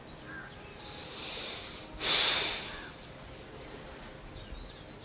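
A man breathing in softly, then letting out one loud, forceful breath lasting under a second, close to the microphone, as he releases a seated yoga twist.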